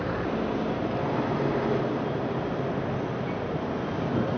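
Heavy diesel trucks passing close by, one after another, with their engines running steadily under the noise of tyres on the road.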